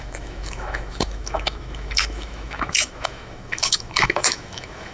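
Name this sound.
chewing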